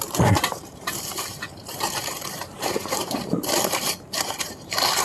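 Dry leaves and forest litter crunching and crackling in several short bursts as they are pushed by hand into a metal twig stove, with a sharp thump about half a second in.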